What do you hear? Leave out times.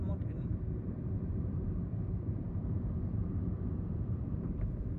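Steady low road rumble of a car cruising on a highway, engine and tyre noise heard from inside the cabin.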